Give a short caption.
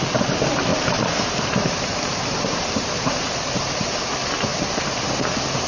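Fermenting pineapple mash fizzing and crackling as gas bubbles rise and pop through its foam.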